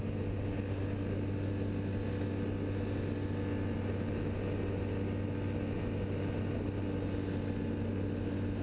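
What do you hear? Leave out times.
Snowmobile engine running at a steady cruising speed, heard up close from the machine itself, its pitch holding level with no revving.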